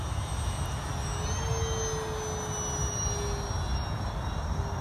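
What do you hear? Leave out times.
Radio-controlled model OV-10 Bronco flying past overhead.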